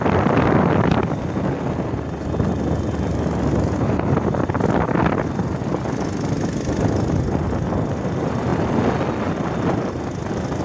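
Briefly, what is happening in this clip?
Steady wind rush over the microphone and running noise from a motorbike in motion on a paved road.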